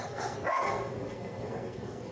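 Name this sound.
dog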